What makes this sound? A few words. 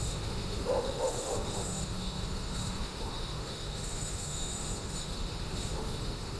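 insects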